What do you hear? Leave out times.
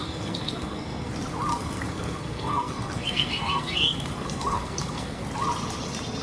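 Thin stream of water trickling and dripping over a bathing striated bulbul.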